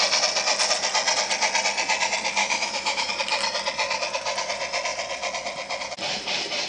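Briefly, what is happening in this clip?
Model B&O EM-1 2-8-8-4 steam locomotive and its freight train running past, a fast steady clicking with steam-engine hiss.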